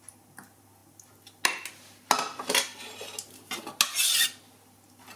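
Metal kitchen utensils clattering and scraping against cookware: faint ticks at first, then a few sharp clinks about one and a half seconds in, and a louder scrape shortly before the end.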